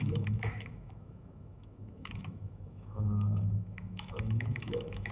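Typing on a computer keyboard: quick keystroke clicks in bursts, with a pause of about a second and a half in the middle before the typing picks up again near the end.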